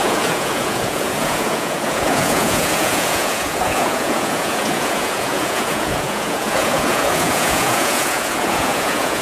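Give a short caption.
Sea waves washing in and splashing against shoreline rocks.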